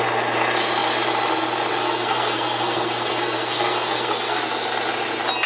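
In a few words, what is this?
bandsaw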